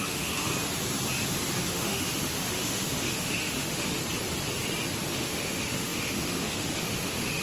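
Waterfall and the rocky stream below it, rushing water as a steady, even roar.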